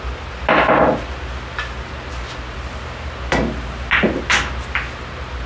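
Pool balls clacking hard together: two sharp clacks about half a second in, then four lighter clicks in quick succession near the end, over a steady low fan hum.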